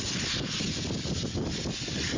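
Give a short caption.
NZR Ab class 4-6-2 steam locomotive working past under power, its exhaust beating under a loud steam hiss.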